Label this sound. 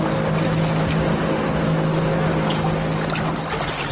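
boat motor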